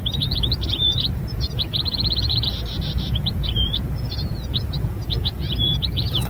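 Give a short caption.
European goldfinch singing: a long, unbroken run of quick twittering notes, trills and short buzzy phrases.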